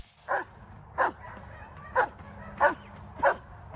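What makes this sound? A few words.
dog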